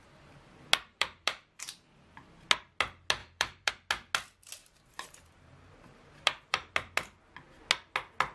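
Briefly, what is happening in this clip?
Hand-carving cedar wood with a carving knife and gouge: the blade cuts and scrapes through the grain with many small clicks.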